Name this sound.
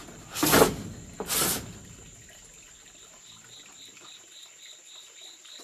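knocking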